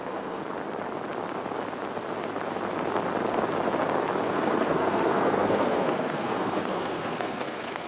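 Rushing whitewater of river rapids, a steady roar of water that comes in suddenly, swells to its loudest midway and then eases off.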